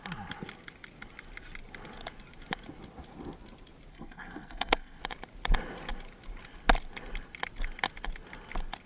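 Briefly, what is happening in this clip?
Airsoft guns firing across a field.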